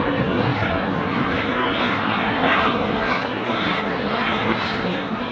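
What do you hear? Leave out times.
Loud, continuous jet noise from an RCAF CF-18 Hornet's two General Electric F404 turbofans during a display pass. It is a dense rush with a swirling, phasing tone that slides up and down as the jet moves across the sky.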